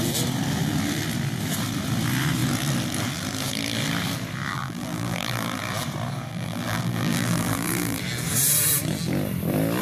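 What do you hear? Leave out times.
Several motocross dirt bikes racing, their engines revving up and down in repeated rising and falling whines as riders work the throttle through corners and jumps. The mix of engines changes abruptly a few times at the cuts.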